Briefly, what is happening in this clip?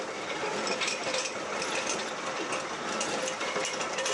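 Fowler steam roller driving slowly along, its machinery clanking steadily with many small clicks.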